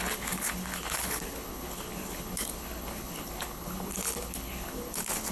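Clear plastic treat bag crinkling as it is handled, in short scattered bursts, with one sharp click about two seconds in.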